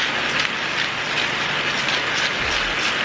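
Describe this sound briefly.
Chicken pieces in sauce sizzling steadily in a frying pan, with the faint crunching of a hand-twisted pepper grinder over the pan.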